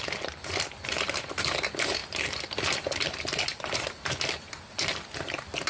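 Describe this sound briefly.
Snail shells clattering against one another and the aluminium pot as they are stirred with chopsticks.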